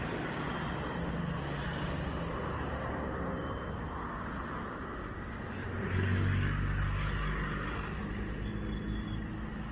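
Road traffic going by, a steady rumble of engines and tyres. A motor vehicle's engine gets louder about six seconds in, then fades as it passes.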